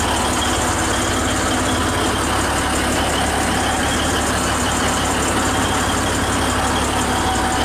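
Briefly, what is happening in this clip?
Diesel locomotive of the Alishan Forest Railway idling steadily at close range: a constant low engine hum with a few steady higher tones above it.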